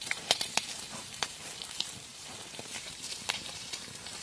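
Open wood fire crackling, with irregular sharp pops, a few of them louder, such as about half a second in and near the end.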